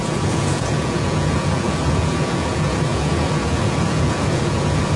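Steady, even hiss with a low hum and a faint steady tone under it: the background noise of the room and the broadcast feed, with no speech.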